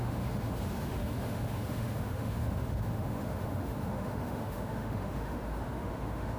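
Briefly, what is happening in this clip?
Golf cart driving along at a steady pace: a steady rumble of the cart and its tyres on the road, with a faint steady whine above it.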